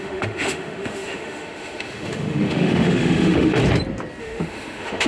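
Mercedes Sprinter van's sliding side door rolled along its track and shut with one loud thud about three and a half seconds in, with a few light knocks before and after.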